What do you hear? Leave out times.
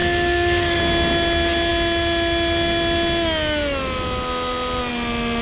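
Onboard sound of a 64 mm electric ducted fan (GWS fan unit with a Cyclone Power CP400 brushless motor) whining steadily in flight.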